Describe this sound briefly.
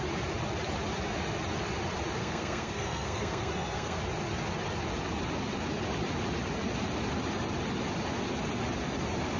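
Whitewater rapids of the Merced River rushing steadily over rocks, a dense, even wash of water noise.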